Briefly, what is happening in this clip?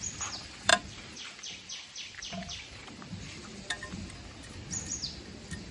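Knife cutting and scraping at a banana flower's stem and bracts, quiet scattered clicks and short strokes.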